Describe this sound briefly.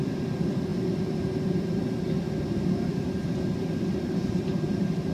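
Cabin noise inside a Boeing 767-400ER taxiing after landing.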